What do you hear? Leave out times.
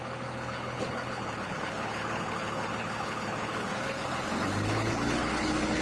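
1998 Dodge Ram's 5.9-litre Cummins inline-six turbodiesel, heard from inside the cab, idling.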